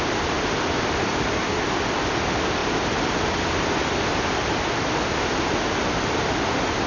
Next to dam
Zoom H4n + Rode NT4